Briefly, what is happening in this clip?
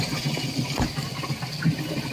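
Steady running water, like water pouring or flowing through a pipe.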